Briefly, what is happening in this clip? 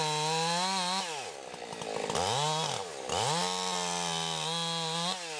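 Chainsaw running while cutting into the base of a standing tree during felling. The engine pitch wavers and several times drops sharply and climbs back as the throttle is let off and opened again.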